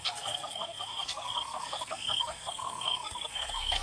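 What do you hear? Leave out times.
Chorus of frogs in the African bush.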